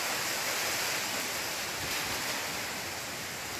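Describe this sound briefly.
Storm wind and heavy rain thrashing trees and bamboo.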